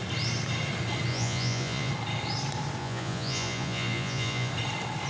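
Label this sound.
animal call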